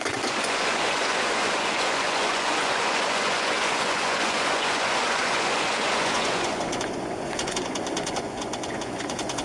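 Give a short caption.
A vehicle driving slowly along a rough dirt forest track, with sharp knocks and rattles.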